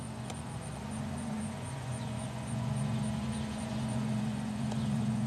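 Outdoor ambience with the siren silent: a steady low mechanical hum, a little louder after a couple of seconds, and an insect chirping in a regular high-pitched pulse a few times a second.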